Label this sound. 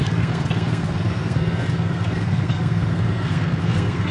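diesel locomotive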